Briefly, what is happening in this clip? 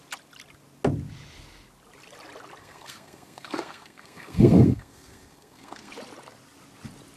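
Kayak paddling on a river: water swishing and sloshing with paddle strokes.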